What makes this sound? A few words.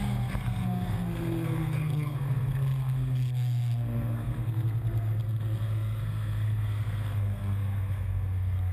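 car engine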